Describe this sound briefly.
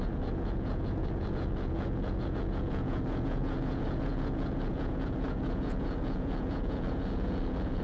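V8 Supercar race car's V8 engine heard from inside the cabin, very loud.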